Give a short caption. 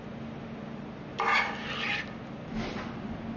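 Kitchen utensils on ceramic bowls while dinner is served: a run of about ten sharp clinks with a short ring.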